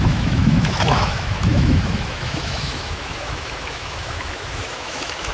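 Wind buffeting the microphone in uneven low gusts for about the first two seconds, then steady wind and flowing stream water.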